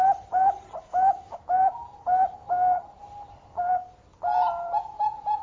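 Bangkok-type zebra dove (perkutut) singing: a run of short coo notes that flick upward, about three a second, breaking off briefly past the middle, then a quicker run of even coos from about four and a half seconds in.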